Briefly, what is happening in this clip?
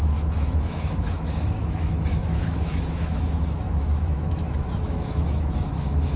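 Cloth held in tongs rubbing oil over the outside of a hot Lodge cast iron mini wok to season it: scratchy wiping strokes over a steady low hum.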